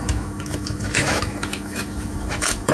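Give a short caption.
A circuit board being unclamped and lifted out of a plastic PCB holder: a few light clicks.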